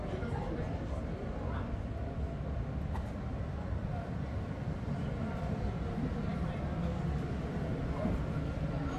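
Steady low rumble of a river cruise boat's engine under way, with passengers chatting indistinctly in the background.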